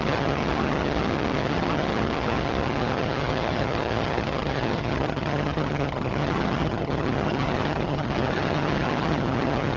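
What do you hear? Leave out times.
IMCA dirt modified's V8 race engine, heard from inside the car, running hard and very loud without a break. Its pitch rises and falls as the throttle comes on and off through the turns.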